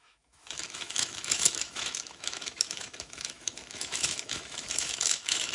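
Small tarot tiles clicking and clattering against one another as they are stirred by hand, a dense run of rapid clicks that starts about half a second in.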